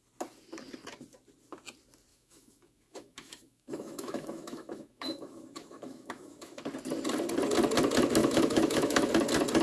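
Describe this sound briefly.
Domestic sewing machine topstitching along a zipper through quilted patchwork fabric.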